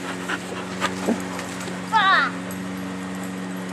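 A dog gives one short, high, wavering whine that falls in pitch about halfway through, over a steady low hum.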